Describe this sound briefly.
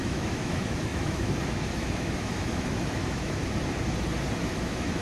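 Steady rumble of a commuter train coach running at speed, heard from inside the car: wheels rolling on the rails, with no breaks or rail-joint clicks standing out.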